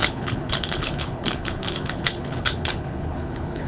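MoFang JiaoShi MF3RS3 3x3 speedcube being turned quickly by hand to scramble it: a rapid run of plastic clicks and clacks from the layer turns, stopping about three seconds in.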